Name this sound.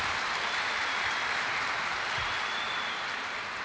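applause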